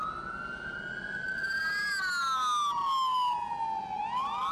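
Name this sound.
police siren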